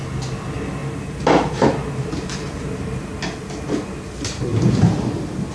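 Two sharp clicks close together about a second in, then scattered faint taps and knocks: small objects, such as product containers and tools, being handled and set down.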